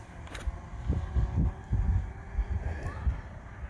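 Outdoor background noise: a low, uneven rumble with irregular swells and a faint steady hum above it.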